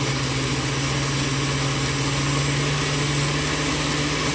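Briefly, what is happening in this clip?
Countertop blender motor running steadily as it mixes a thin batter, its pitch creeping up slightly.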